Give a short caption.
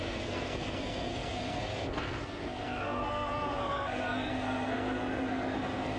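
Quad bike engine running steadily under way, a continuous low drone with road and wind noise.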